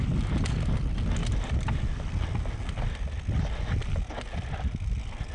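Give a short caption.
Transition Patrol mountain bike descending dirt singletrack at speed: wind buffeting the microphone and tyres rolling on dirt, with constant rattles and knocks from the bike over roots and rocks.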